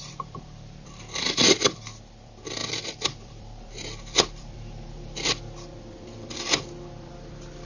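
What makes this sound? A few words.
carving gouge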